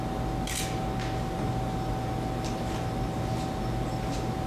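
A steady hum with a thin high tone running through it, broken by one sharp click about a second in and a few fainter clicks after it.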